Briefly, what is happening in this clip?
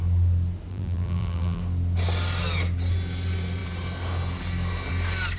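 Coffee machine at work.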